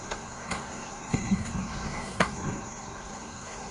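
Insects chirring in a steady, high, even tone, faint, with a few soft clicks and a low soft thump about one and a half seconds in.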